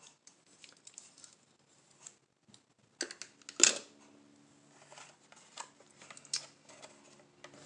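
Small plastic clicks and taps as a diecast Hot Wheels car is handled and slotted into a clear plastic display case compartment, with one sharper knock about three and a half seconds in.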